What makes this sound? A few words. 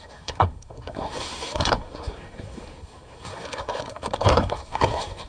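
car dashboard trim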